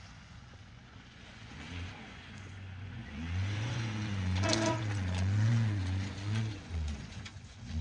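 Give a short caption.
Mitsubishi Pajero SUV's engine revving up and down as it drives a muddy off-road track.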